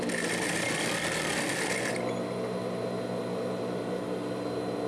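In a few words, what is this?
sewing machine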